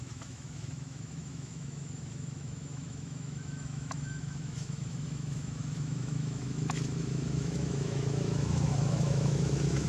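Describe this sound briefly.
A motor vehicle's engine passing by.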